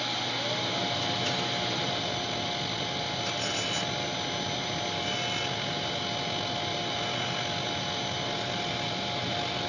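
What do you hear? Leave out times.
Table saw running while a laminated wooden wheel is turned on its shaft against the blade, trimming the rim true and parallel to the shaft.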